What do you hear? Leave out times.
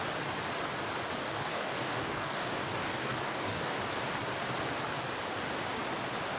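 Steady, unbroken rush of a waterfall, water cascading down over rocks.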